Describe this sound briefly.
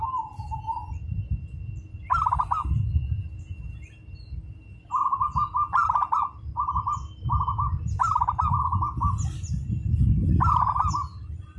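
Zebra dove (perkutut) cooing: short rattling coos near the same pitch.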